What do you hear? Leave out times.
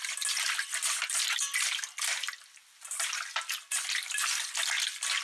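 Raw frog pieces being mixed by hand with seasoning in a stainless steel bowl.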